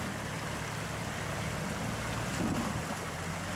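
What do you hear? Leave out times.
Off-road SUV engines running at low revs as the vehicles crawl up a rocky stream bed, over the steady rush of the mountain stream. Scattered knocks and splashes break through now and then.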